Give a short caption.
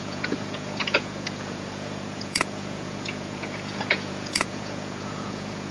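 Sharp, isolated clicks of a computer mouse.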